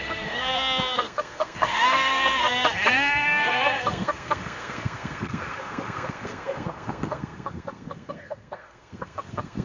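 Several bleating animal calls, each rising and falling in pitch, in the first four seconds, then fainter scattered clicking.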